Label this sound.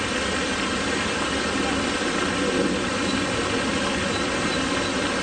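fountain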